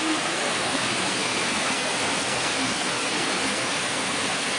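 Stream water pouring down a small waterfall and over boulders into a rock pool: a steady rush of water.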